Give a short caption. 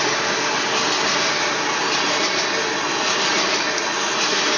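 Open-top aggregate hopper cars of a freight train rolling past, a steady loud noise of steel wheels on rail.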